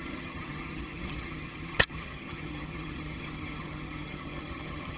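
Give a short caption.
Off-road motorcycle riding down a gravel track, heard from the bike itself: steady engine running mixed with wind and rumble on the microphone.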